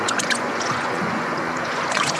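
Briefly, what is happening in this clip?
River current rushing steadily, with a few small splashes and drips of water close by.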